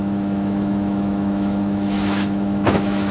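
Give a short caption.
Steady electrical mains hum, two low tones held constant, from a watt-hour meter test rig carrying a steady 35 amps of load current.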